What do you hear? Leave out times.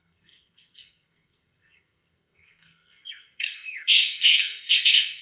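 Black francolin calling from its cage. A few faint chirps come first.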